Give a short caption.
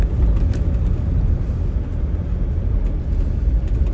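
Jeep Gladiator Rubicon diesel pickup driving.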